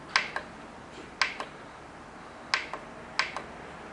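Push buttons on a 5900-BT control valve head being pressed, giving sharp plastic clicks in close pairs, about four times.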